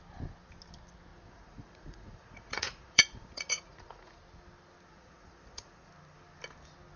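Crab shell being cracked and peeled apart by hand: scattered sharp cracks and clicks, loudest in a quick cluster about two to three seconds in, with soft knocks against a glass dish.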